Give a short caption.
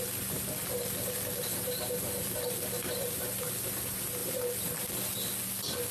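Ground sausage browning in a little oil in a skillet, sizzling steadily while a ground-meat separator stirs and breaks it up, scraping against the pan.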